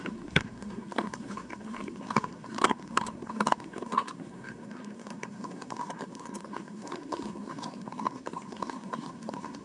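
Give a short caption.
Doberman chewing a raw pig ear, close up: irregular crunches and bites, some sharp and loud, at an uneven pace throughout.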